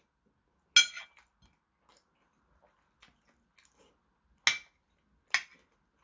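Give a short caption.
A metal spoon clinking and scraping against a porcelain soup bowl, many light taps spread out, several with a short ringing tone, with chewing of dumplings and rice cakes in between.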